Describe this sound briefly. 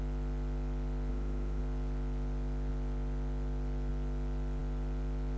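Steady electrical mains hum, a low buzz that never changes, with no sounds of the game audible over it.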